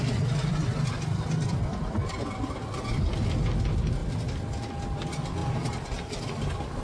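Ride noise inside the cabin of a moving Mayuri electric cargo three-wheeler (battery-driven, no engine): a steady low rumble from the tyres and chassis on the road, with a few light rattles.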